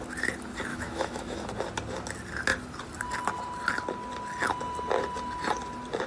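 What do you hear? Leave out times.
Wet chalk being bitten and chewed right at the microphone: an irregular string of sharp, crumbly crunches.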